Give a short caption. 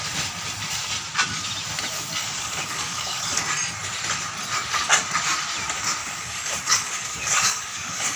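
Train running through a station yard, heard from inside a coach at an open window: steady rolling noise with wheels clicking over rail joints and points.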